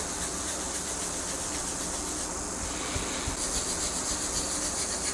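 Cloth rag rubbed by a gloved hand over a guitar body's wooden top, blending in colour: a faint, steady rubbing that grows a little stronger in the second half.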